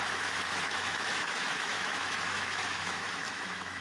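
Large audience applauding in a hall, the clapping thinning out and fading over the last second or so.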